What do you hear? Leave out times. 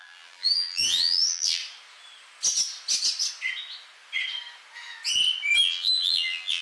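Oriental magpie-robin (kacer) singing loudly in the excited 'ngobra' style: a fast, varied stream of whistled phrases, rapid chattering notes and sharp upward and downward glides, broken by short pauses.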